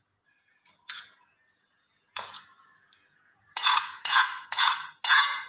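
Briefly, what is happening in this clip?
Metal utensil scraping and clinking against metal cookware: a few light clinks.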